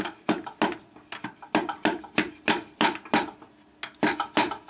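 Sharp hammer taps, about three a second with a short pause past the middle, knocking a piston and connecting rod out through the cylinder bore of a Mercedes M102 four-cylinder engine. The piston goes tight in its bore, which the mechanic thinks may be carbon buildup.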